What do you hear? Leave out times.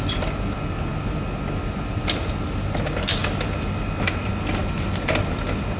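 A delivery bag's plastic clips clicking and knocking against a motorcycle's rear rack bracket as they are hooked on, a handful of sharp separate clicks.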